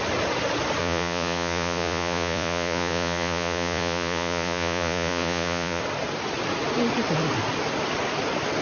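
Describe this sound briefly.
Mountain stream rushing over rocks and small cascades.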